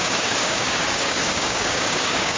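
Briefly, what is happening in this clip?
Heavy thunderstorm downpour: a steady loud hiss of rain, with water sheeting off the roof edge and splashing onto the ground.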